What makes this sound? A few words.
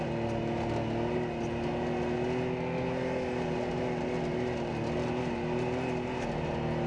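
UTV engine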